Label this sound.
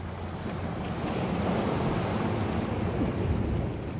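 ocean waves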